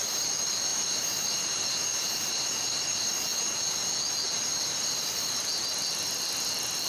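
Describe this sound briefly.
A faint, steady chorus of night insects chirping high-pitched with a slight pulse.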